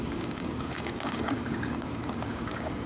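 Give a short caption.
Hands pressing electrical tape and a small piece of aluminium soda can down inside a cardboard box: a run of irregular small clicks and crinkles.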